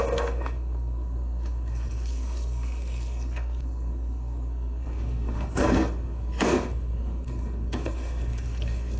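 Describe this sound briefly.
Kitchen handling sounds: bowls, a saucepan and utensils set down and knocked on a stainless steel counter, about a dozen sharp clacks in scattered clusters, with some liquid pouring, over a steady low hum.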